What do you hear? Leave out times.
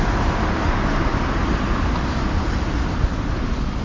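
Steady road traffic noise from cars and a bus passing on a wide city street.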